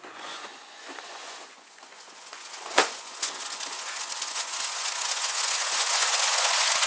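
Log fire crackling in a fireplace, swelling from faint to a dense, steady crackle over several seconds. A single sharp knock comes about two and a half seconds in.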